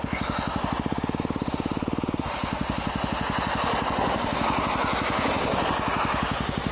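2010 Yamaha WR250R's single-cylinder four-stroke engine idling at a standstill, a quick, even pulsing beat. The hiss of cars passing through the intersection rises over it in the middle.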